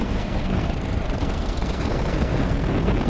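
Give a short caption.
Triumph Speed 400's 398 cc single-cylinder engine running at a steady cruise on the road, with wind rushing over the microphone.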